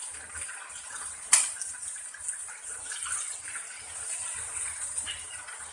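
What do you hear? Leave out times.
Egg sizzling and crackling in hot oil in a frying pan, a steady hiss that starts loud as the egg hits the pan and eases a little.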